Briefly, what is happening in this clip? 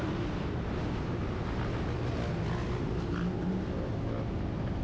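Dirt bike engine running as the bike is ridden along, with wind buffeting the microphone and now and then a brief louder surge.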